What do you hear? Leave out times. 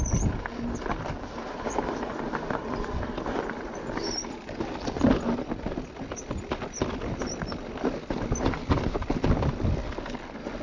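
Electric mountain bike riding downhill over gravel and rocky trail: tyres crunching and the bike rattling over stones and roots, with heavy low rumble on the microphone.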